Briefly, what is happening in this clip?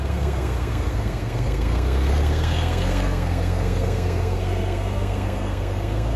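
Suzuki Jimny's engine working hard off-road through mud and water, its note rising and falling under the throttle.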